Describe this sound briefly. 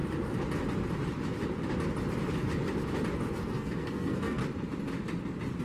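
New York City Subway 7 train running along the elevated steel structure and pulling away from the station.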